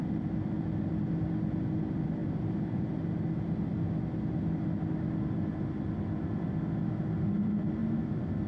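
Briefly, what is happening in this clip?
Steady drone of a Boeing 767-300ER's General Electric CF6-80C2 turbofan engines and rushing airflow heard inside the cabin over the wing during the climb after takeoff, with a constant low hum under the roar.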